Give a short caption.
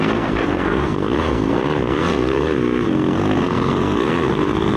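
A Yamaha YZ motocross bike's engine, heard close from on board, revving up and down over and over as it is ridden hard around a dirt track, loud throughout.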